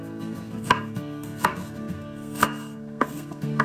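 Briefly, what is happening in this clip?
Kitchen knife chopping food on a cutting board.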